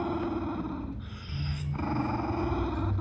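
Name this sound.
dog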